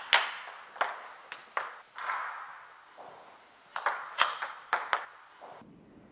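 Table tennis ball clicking sharply off paddles and the table in two quick runs of strokes and bounces, about five clicks in the first two seconds and about five more between four and five seconds in.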